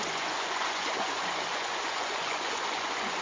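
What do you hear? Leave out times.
Shallow, rocky stream flowing steadily over stones, a continuous rushing and rippling of water.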